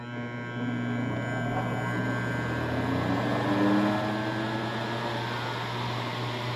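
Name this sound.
transformer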